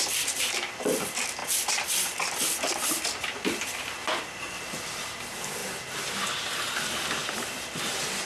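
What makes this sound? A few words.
spray bottle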